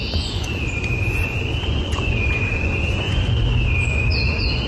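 Steady high-pitched insect drone that wavers slowly up and down in pitch about every second and a half, over a low rumble. Two short faint chirps sound near the end.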